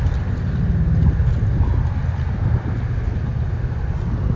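Wind buffeting the microphone: a loud, steady low rumble that flutters and never lets up.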